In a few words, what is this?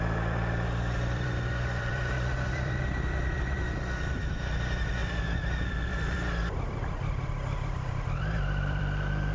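motorcycle engine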